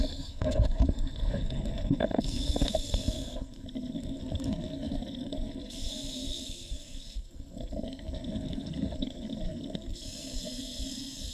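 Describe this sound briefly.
Scuba diver breathing through a regulator underwater.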